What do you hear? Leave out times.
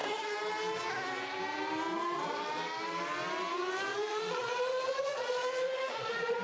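Formula One cars' 2.4-litre V8 engines running loud at high revs as they accelerate past. The pitch climbs steadily and drops back at each upshift, several times over.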